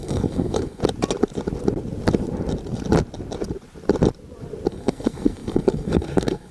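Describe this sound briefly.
Crampon-shod boots crunching and scraping into snow and rock, step by step, in an irregular run of crunches, with the ice axe shaft being planted in the snow.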